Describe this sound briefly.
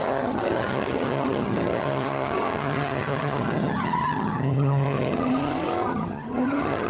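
Car doing donuts: the engine revs up and down over and over while the spinning rear tyres screech on the pavement.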